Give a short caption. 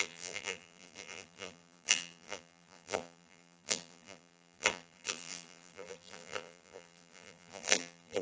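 A screwdriver clicking, tapping and scraping against metal spring clips and the outboard's metal cover pan. It makes irregular sharp clicks and knocks, some in short flurries, as the clip legs are pushed in and the rusted clips resist.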